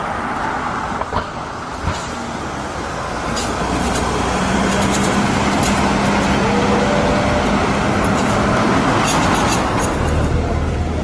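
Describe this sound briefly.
A police van's siren sweeps down and back up.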